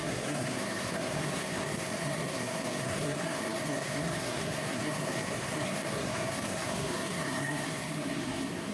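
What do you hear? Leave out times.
A machine motor running steadily, a constant whine over a hiss.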